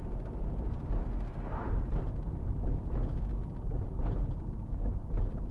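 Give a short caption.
Low-speed driving noise heard inside a car: a steady low rumble of tyres and engine, with occasional soft knocks and bumps.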